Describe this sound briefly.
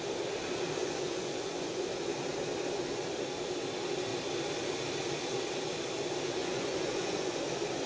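Steady drone of a jet aircraft in cruise, heard from inside the cabin: engine and airflow noise with a strong low hum, unchanging throughout.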